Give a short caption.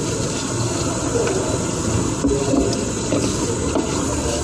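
Tap water running steadily into a sink basin while a makeup brush is rinsed and squeezed out under it.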